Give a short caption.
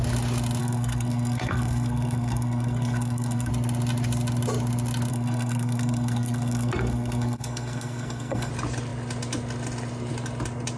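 A steady low mechanical hum from a kitchen appliance motor, with scattered sharp clicks and knocks of kitchenware.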